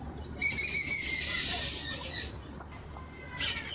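A bird calling: one long call, falling slightly in pitch, lasting about two seconds, then a short falling chirp near the end. A few faint light clicks are heard alongside.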